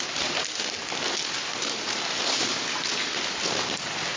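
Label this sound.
footsteps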